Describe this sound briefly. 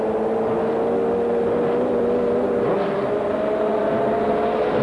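Drag-racing motorcycle engines at high revs as two bikes run down the quarter-mile strip, a steady engine note that climbs slowly in pitch over the run.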